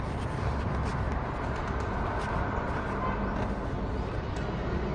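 Steady rumble of distant road traffic, with a single sharp click right at the start.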